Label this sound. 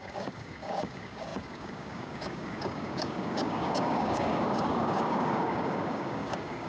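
knife chopping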